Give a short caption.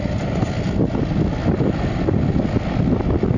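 John Deere 60D mini excavator's diesel engine running steadily under load while its hydraulics drive the boom and bucket, digging in the ditch and swinging to dump the spoil.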